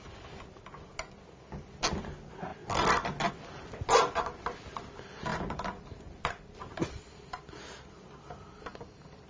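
Scattered short clicks and rustles of hands handling the small fan-mounting fixings against an aluminium radiator core, loudest about two and a half to three and a half seconds in.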